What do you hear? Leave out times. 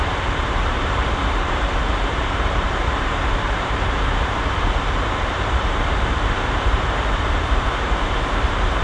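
Flour-coated catfish frying in hot oil: a steady, even sizzle with a low rumble underneath.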